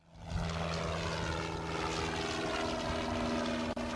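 Propeller airplane engine running at a steady speed, fading in over the first half-second.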